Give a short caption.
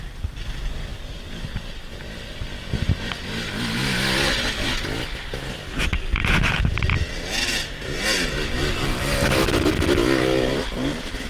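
Off-road enduro motorcycles riding a woodland trail, engines revving and fading as they come and go several times. Knocks and scraping close to the microphone run through it.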